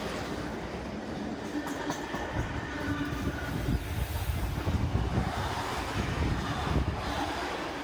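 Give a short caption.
NSW 36 class steam locomotive 3642 and its red heritage passenger carriages running past along the platform.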